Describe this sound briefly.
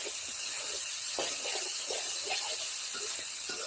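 Raw rice and lentils frying in oil in a kadai: a steady sizzle with a metal spatula scraping and stirring through the grains, stroke after stroke. It is the dry-frying stage.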